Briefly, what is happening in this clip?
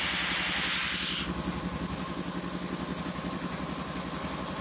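Industrial laminating machine starting up and running, with a steady hum and a held whine.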